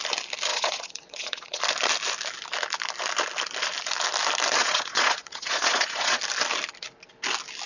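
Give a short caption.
Packaging for a small plush doll being handled and unwrapped by hand.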